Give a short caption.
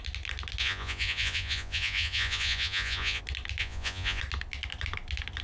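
Steady, fast typing on a Tech Bear TB8 TKL mechanical keyboard: HMX Swift switches under Linworks ABS keycaps, in an aluminium-plate, tadpole-gasket-mounted case with a 1.6 mm non-flex PCB and no case foam. A dense, even stream of key strokes.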